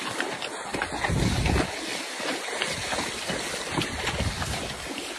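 Wind buffeting the phone's microphone, strongest in a gust about a second in, over a horse's hooves splashing through a shallow river.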